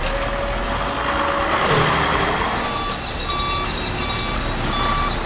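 Backhoe loader's diesel engine running with a low rumble, with a steady hydraulic whine as the front loader raises its bucket of rocks, dropping in pitch about one and a half seconds in. From about two and a half seconds in, its reversing alarm beeps about twice a second as the machine backs up.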